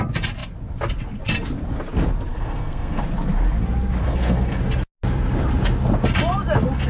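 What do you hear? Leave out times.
Wind and a boat's motor running at sea, with occasional shouted voices.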